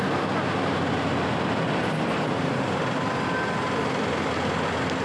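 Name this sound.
traffic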